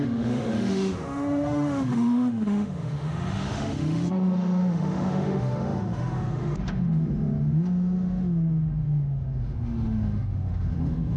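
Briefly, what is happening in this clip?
Racing saloon car engines on a dirt track, repeatedly revving up and easing off.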